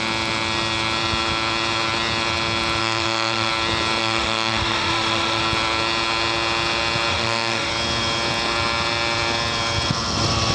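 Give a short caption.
Yamaha RX King's two-stroke single-cylinder engine running at a steady speed.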